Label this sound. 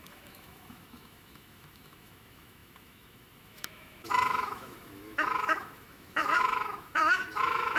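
waterfowl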